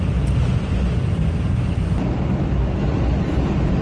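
Steady low rumbling background noise with no clear events in it.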